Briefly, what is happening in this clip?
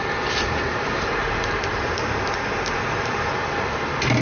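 Kitchen utensils clinking on a nonstick frying pan while a hot cake cooks.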